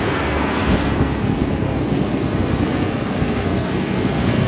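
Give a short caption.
BMW R 1150 RS boxer-twin engine running on the move, its pitch rising and falling gently with the throttle, under a steady rush of wind on the microphone.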